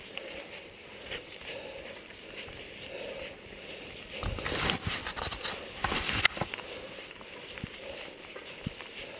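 Mountain bike rolling over a gravel and dirt track: steady tyre noise with rattling from the bike, and a run of louder clattering knocks over bumps a little past halfway.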